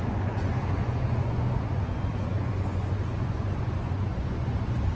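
Steady low hum and rumble of road traffic, with no single vehicle standing out.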